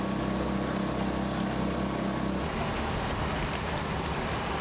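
Fire engine running with a steady drone and a regular pulsing. About two and a half seconds in it cuts abruptly to a steady rushing noise.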